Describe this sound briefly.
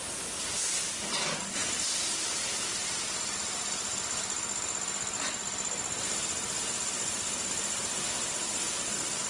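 Automatic packaging machine running in a factory workshop: a steady mechanical noise.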